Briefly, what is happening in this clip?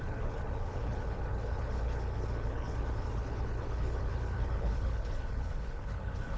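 Volvo semi-truck under way: a steady deep rumble of engine and road noise, with a faint steady whine above it.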